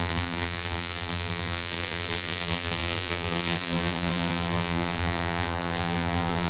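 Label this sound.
plastic bag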